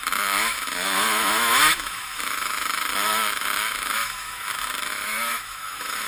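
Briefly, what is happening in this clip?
Dirt bike engine revving up and down over and over while being ridden, its pitch climbing with each opening of the throttle and falling away as it eases off.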